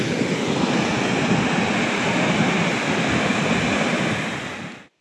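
Waterfall in full monsoon flow: a dense, steady rush of falling water heard close up, cutting off suddenly near the end.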